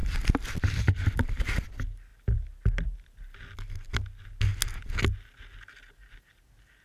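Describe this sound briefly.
Rumble and scraping of a ski moving through snow, picked up by a GoPro mounted on the ski with snow packed against its housing, with frequent sharp knocks.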